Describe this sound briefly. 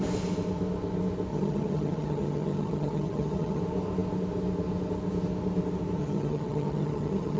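Lenoxx AFO2500 25-litre air fryer oven's circulation fan running on with a steady hum after the oven is switched off: its cool-down run before it shuts itself off. A few faint clicks sound over the hum.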